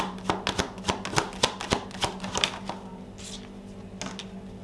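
A deck of tarot cards being shuffled in the hands: a quick run of crisp card clicks, thinning out after about three seconds.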